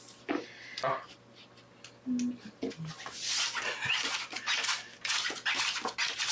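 Playing cards being dealt from a shoe and slid across a felt blackjack table: a quick run of swishes in the second half. Before that comes a sharp clack about a second in, as a casino chip is set down.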